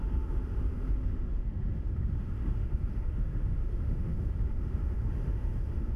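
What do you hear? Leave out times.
Kawasaki Ninja RR 150's single-cylinder two-stroke engine running through an Eighty Racing aftermarket exhaust.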